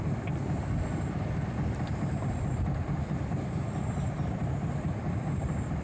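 Steady low rumbling background noise, with a faint high whine that comes and goes.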